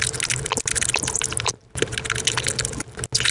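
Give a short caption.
Close-miked ASMR chewing and biting of fresh fruit, sped up about fivefold into a fast chatter of wet crunches and mouth clicks.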